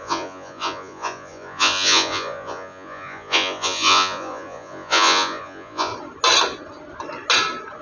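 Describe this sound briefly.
Steel spoon clinking against a steel plate and the rim of a pan, a dozen or so sharp, irregular clinks, as soft chhena balls are slid off the plate into thickened milk for ras malai.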